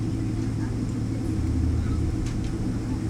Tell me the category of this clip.
Soundscapes > Other